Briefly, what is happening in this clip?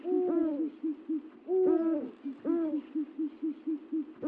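Owl hooting.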